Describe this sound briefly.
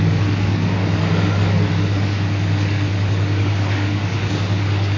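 Steady low machine hum with a faint constant tone above it, unchanging throughout.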